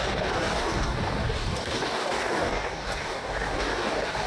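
Wind buffeting the microphone over small waves lapping against shoreline rocks, a steady rushing noise with a low rumble.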